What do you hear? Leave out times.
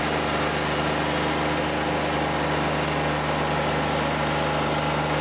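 The engine of a Wood-Mizer LT50 Wide portable band sawmill running at a steady speed, a constant even-pitched hum.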